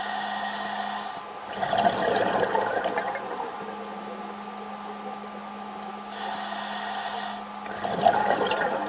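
Scuba diver breathing through a regulator, heard twice: a steady hiss on each inhale, then a rush of bubbling exhaust on each exhale, with a faint steady hum underneath.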